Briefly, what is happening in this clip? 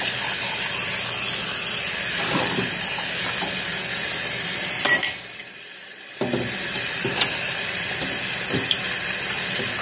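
Kitchen tap running steadily into a sink while dishes and a glass are washed by hand, with scattered clinks and knocks of dishware.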